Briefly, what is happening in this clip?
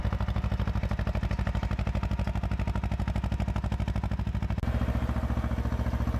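Ursus C-330 tractor's two-cylinder diesel engine running steadily under load while pulling a single-tine subsoiler through heavy clay.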